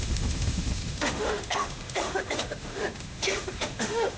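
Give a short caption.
Dramatised sound of a building on fire.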